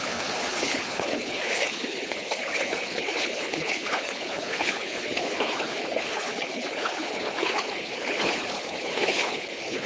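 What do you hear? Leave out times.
Fast, flash-flooded creek water rushing, a steady even rush.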